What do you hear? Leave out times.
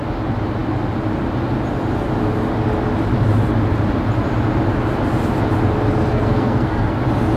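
Steady road and engine noise of a car cruising at highway speed, about 60 mph, with a low rumble of tyres and drivetrain.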